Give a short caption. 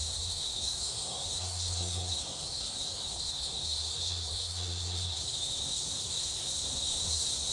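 Steady chorus of crickets and other insects, a continuous high trilling buzz.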